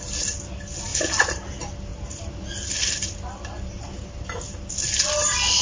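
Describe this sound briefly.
Fingers squeezing and rubbing chopped red onion and dried red chillies together against a plate: faint, intermittent rustling and squishing. Faint voices are heard now and then behind it.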